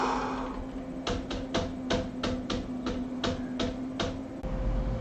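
About ten quick, sharp clicks, roughly three a second, from clicking through presentation slides on a computer, over a faint steady hum.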